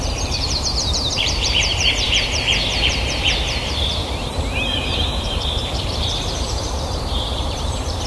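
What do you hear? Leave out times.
Songbirds singing and calling together: repeated rapid trills and short chirps overlapping throughout, over a steady outdoor background, with a few low thumps.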